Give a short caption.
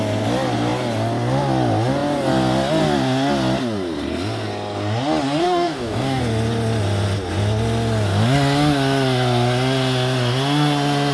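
Two-stroke chainsaw cutting into a western red cedar log, its engine pitch sagging under load and climbing back again and again as the bar bites and clears. A few brief dips in level.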